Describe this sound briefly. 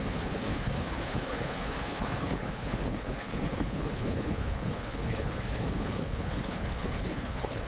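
Wind buffeting the microphone: a loud, steady rush with uneven low rumbling gusts.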